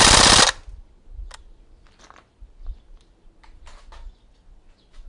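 VFC MP5A5 airsoft gun firing a full-auto burst, a rapid, even stream of shots that cuts off sharply about half a second in. A few faint clicks and knocks follow.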